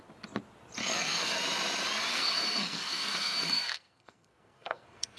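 Cordless drill running in one continuous stretch of about three seconds, its motor whine rising slightly in pitch, against the wall of a travel trailer. A few light clicks come just before it starts.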